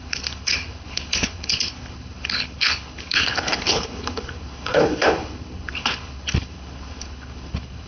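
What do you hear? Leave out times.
A clear plastic slime jar being handled and its screw lid opened.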